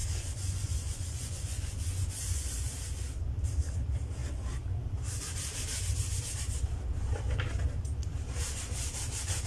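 A soft cloth rubbed back and forth over a freshly sanded wooden panel, wiping off the sanding dust, in strokes of scratchy hiss with brief pauses. A low steady hum lies underneath.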